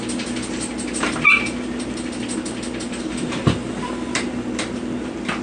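Electric hair clippers buzzing steadily during a haircut. About a second in, a short high squeak rises above the buzz, and a few faint clicks and knocks follow.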